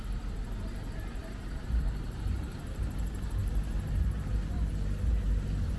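Street traffic: cars and pickup trucks driving past, a steady low rumble of engines and tyres.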